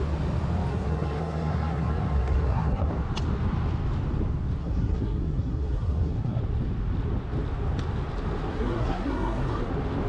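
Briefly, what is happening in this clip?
Steady wind rumble on the microphone of a moving bicycle, over road and traffic noise.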